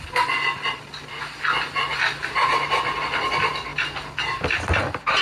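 A man's breathy, wheezing laughter in short gasps, about two a second, with a single sharp click about four and a half seconds in.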